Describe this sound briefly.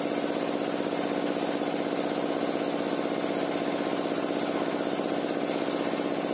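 Sawmill circular saw and its drive engine running steadily, a constant-pitched mechanical drone with no change in speed.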